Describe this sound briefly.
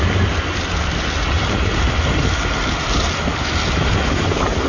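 A vehicle running.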